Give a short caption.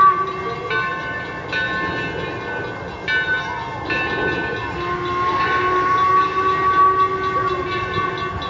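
Steam whistle on the Torch Lake, an 1873 Mason Bogie steam locomotive, sounding several long, steady blasts. A steady rhythmic beat from the running train lies underneath.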